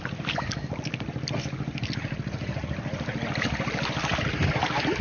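A steady, low engine drone with a fast, even pulse, along with a few scattered light clicks.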